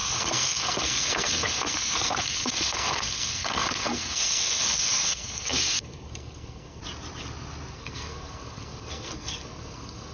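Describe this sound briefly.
Mushroom brisket sizzling on a hot grill.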